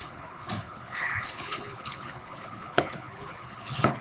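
Wire hand whisk working thick cake batter in a plastic bowl, with a few scattered sharp taps of the whisk against the bowl, the loudest about three and four seconds in.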